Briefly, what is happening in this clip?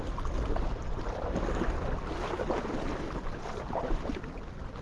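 Small stream running through a riffle: a steady rush of water dotted with small splashes and ticks.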